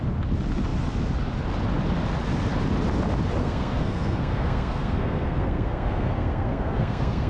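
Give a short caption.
Wind rushing over a moving camera's microphone while skiing downhill: a steady low rumble, with swells of hiss as the skis carve and scrape over packed snow.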